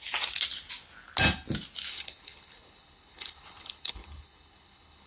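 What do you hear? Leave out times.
Small plastic bag of soft clay crinkling and tearing as the clay is squeezed out onto a glass dish.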